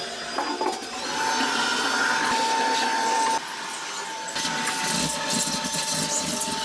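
Bobbot cordless handheld vacuum switching on about a second in and running with a steady motor whine. Later it knocks and rubs as the nozzle is worked over a perforated floor mat.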